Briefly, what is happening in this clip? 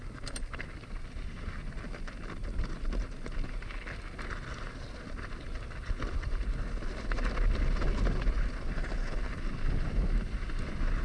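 Wind buffeting the microphone while on the move, over a low rumble with scattered rattles and clicks.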